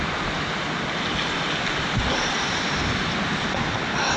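Sea surf washing steadily onto the shore, mixed with wind noise on the microphone; two short knocks stand out, about two seconds in and just before four seconds.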